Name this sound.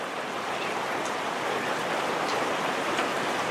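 rain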